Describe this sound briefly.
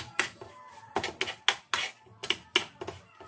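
A metal utensil tapping and scraping against a frying pan as food is stirred.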